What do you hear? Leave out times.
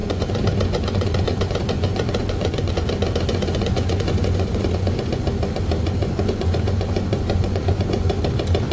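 Eggs boiling in a stainless steel saucepan of water: steady bubbling with a dense, rapid patter of small knocks, over a low steady hum.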